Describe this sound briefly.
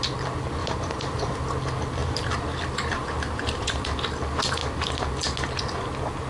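Close-miked chewing and biting of cooked octopus tentacle pieces: a run of short, crisp clicks and crackles from the mouth, coming in clusters.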